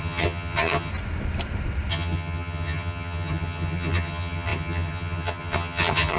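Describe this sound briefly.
Steady low hum under scattered clicks and knocks of hands handling a CRT television's plastic back cover, chassis and cables.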